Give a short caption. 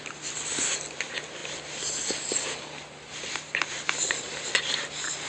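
Bedsheets rustling as a hand prods a Chihuahua lying on its back and the dog squirms, with scattered brief clicks.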